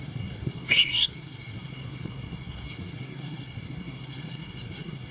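A short, loud, high-pitched squeal or whistle about half a second in that glides up, dips and rises again, over a steady low hum like a distant engine running.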